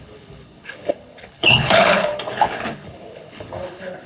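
A single loud, sudden crash about one and a half seconds in, dying away within about half a second.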